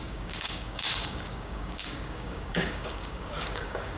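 Cooked shrimp being peeled by hand: a handful of short crackles as the shell is pulled off.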